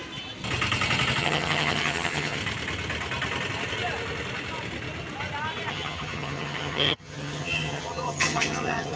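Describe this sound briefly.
A vehicle horn honking in street traffic: fainter short honks early on.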